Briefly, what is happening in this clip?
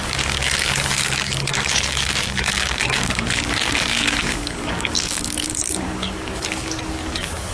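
Birds chirping.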